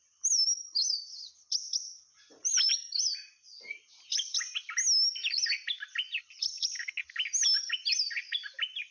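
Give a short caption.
Several pet songbirds of different kinds singing at once: rapid chirps and trills overlapping almost without a break, with a short, high, hooked whistle repeated over and over.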